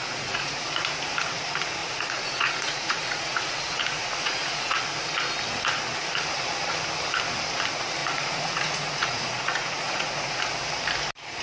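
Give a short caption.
Pakkavada dough of rice flour and gram flour deep-frying in hot oil in a kadai.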